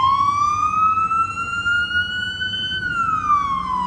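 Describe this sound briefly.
Emergency vehicle sirens. A wail rises and falls, rises again.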